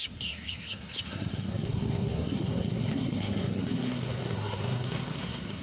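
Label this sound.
vehicle engine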